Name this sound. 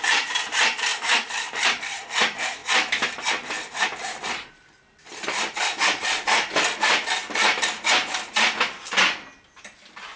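hacksaw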